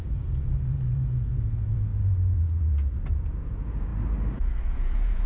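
Nissan Leaf electric drive motor and gearbox in a converted Porsche 996 moving the car slowly: a low rumble with a hum that drops in pitch over a couple of seconds as the car slows, and a few light clicks, which the owner puts down to cables and bolts not fully fastened.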